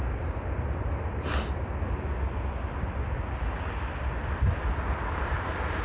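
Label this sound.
wind, airliner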